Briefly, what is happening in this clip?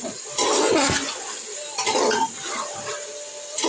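Metal spoon scraping and clanking against an aluminium pot while stirring mutton pieces with spices, in a string of short, uneven strokes.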